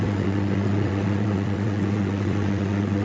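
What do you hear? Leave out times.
Aircraft cabin noise in level flight: the engines run in a steady drone with a strong, unchanging low hum.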